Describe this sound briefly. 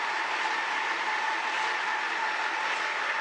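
Circular loom for woven bags running at speed: a steady mechanical clatter with a constant whine.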